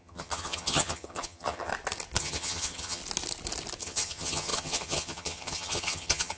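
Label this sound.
plastic bag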